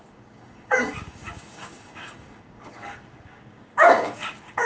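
A pup barking at being left: a sharp bark about half a second in, a few faint short sounds after it, then two loud barks near the end.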